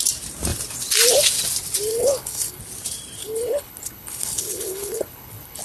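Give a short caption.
A dove feeding at a seed tray, with faint scattered pecking clicks.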